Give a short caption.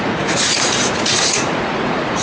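Blue construction-paper leaf cutouts being picked up one by one and gathered in the hand: crisp paper rustles and crinkles in short, irregular bursts.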